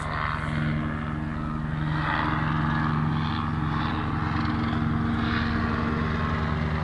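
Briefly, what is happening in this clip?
A helicopter flying overhead: a steady engine and rotor drone that grows louder as it comes closer.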